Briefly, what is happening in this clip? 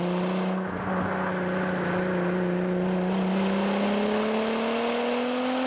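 Volkswagen Corrado VR6 engine and exhaust heard from low at the back of the moving car.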